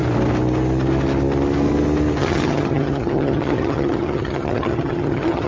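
Dayang Runner 200cc motorcycle engine through an aftermarket exhaust, rising in pitch under acceleration for about two and a half seconds, then dropping in pitch and running on at steadier revs.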